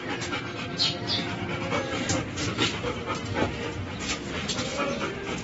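Golden retriever panting, faint, with scattered small clicks and taps.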